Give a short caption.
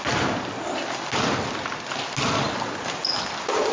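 Basketball game on an indoor court.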